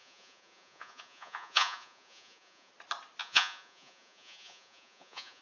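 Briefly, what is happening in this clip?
AAA batteries being pressed into a laser distance meter's plastic battery compartment and the back cover being fitted.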